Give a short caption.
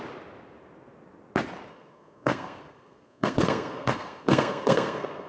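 Funke 'Blaublink Brokat' 16-shot 30 mm brocade firework cake firing.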